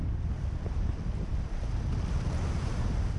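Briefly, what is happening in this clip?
Wind buffeting the microphone over waves breaking and washing across shoreline rocks.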